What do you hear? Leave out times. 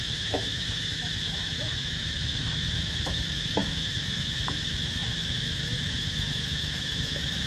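Steady, unbroken insect drone, a high-pitched chorus of cicadas or crickets, over a low steady rumble.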